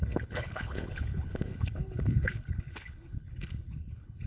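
Live small fish and eels wriggling and flipping in a plastic bucket, giving scattered wet slaps and sharp clicks over a low rumbling background.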